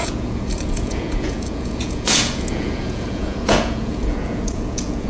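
A metal spoon clinks sharply against a small bowl a few times, loudest about two and three and a half seconds in, between soft scraping and smearing as tomato-paste sauce is spooned and spread over a raw meatloaf on tin foil.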